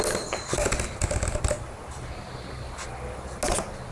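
Computer keyboard typing: a quick run of keystrokes for about the first two seconds, then a pause, then two more keystrokes close together near the end.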